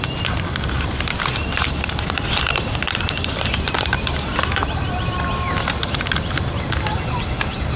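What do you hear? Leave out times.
Steady high-pitched drone of crickets and other insects.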